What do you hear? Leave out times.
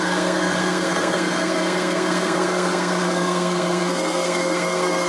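Electric meat grinder's motor running steadily under load as meat is pushed through its fine 2 mm plate, a constant hum.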